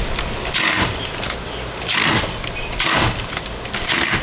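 Hand tools working at old, rusted bolts in a plastic bumper support: five short, noisy strokes about a second apart.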